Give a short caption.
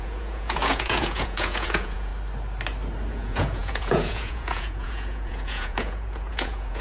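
Plastic dog-treat pouch being handled and opened by hand: crinkling and crackling rustles in several separate bursts.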